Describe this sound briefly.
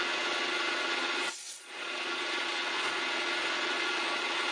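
Milling machine running steadily with a whine and cutting noise as its cutter works a small part held in a six-jaw chuck on a rotary table.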